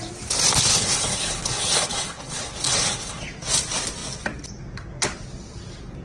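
Dry twigs and straw rustling and crackling as they are handled and piled into a heap, with several sharp snaps, then a single sharp click near the end.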